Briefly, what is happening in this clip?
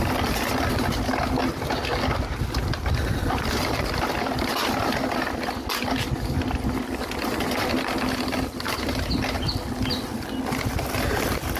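Mountain bike rolling over a hard, stony dirt track: tyres on rock and dirt, with irregular knocks and rattles from the bike over the rough ground and a faint steady hum underneath.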